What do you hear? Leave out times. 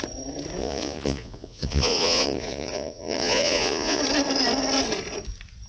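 1/10 scale RGT EX86120 rock crawler's electric motor and gearbox whining, the pitch wandering up and down with the throttle, with scattered knocks and scrapes as it crawls over rocks.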